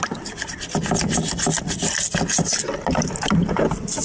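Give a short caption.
Toothbrush bristles scrubbing a rusty, mud-caked revolver under water in a vinegar and baking-soda solution.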